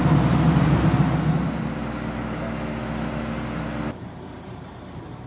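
Crawler crane's engine running, easing to a steadier, lower, even drone about one and a half seconds in. The sound drops away suddenly about three and a half seconds in, leaving only faint outdoor background.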